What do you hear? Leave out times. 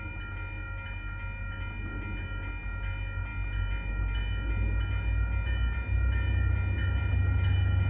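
MBTA diesel commuter train passing a grade crossing.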